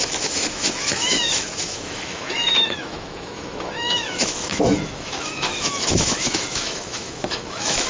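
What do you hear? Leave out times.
Abyssinian kitten mewing over and over in short, high mews that rise and fall, often several in quick runs. A few sharp knocks come in between.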